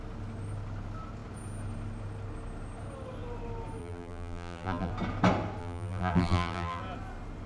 lipari harbour - cars leaving ship
cars leaving nave ferry boat